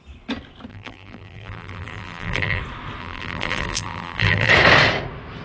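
Handling noise from working on a sump pump fitted with metal strapping: a few light clicks and knocks, then a loud scraping rustle lasting under a second about four seconds in.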